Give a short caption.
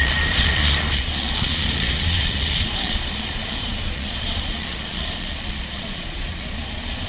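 Jet ski engine running under way, its pitch mostly steady with a few brief dips, over rushing water and wind noise.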